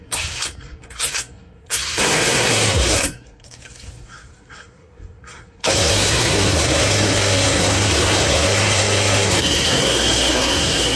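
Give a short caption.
A cordless drill drives a Milwaukee Hole Dozer bi-metal hole saw through a Sprinter van's steel roof panel.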